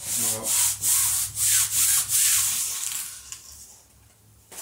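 Sailcloth being rubbed and handled by hand, a run of quick rasping scrapes for about three and a half seconds, then quieter, with a single sharp tap near the end.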